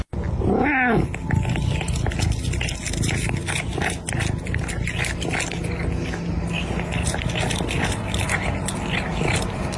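A domestic cat gives one short meow about half a second in, then crunches dry kibble steadily as it eats from a bowl.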